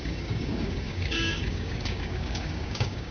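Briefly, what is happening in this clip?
Road traffic running steadily, motorcycles and vehicles passing.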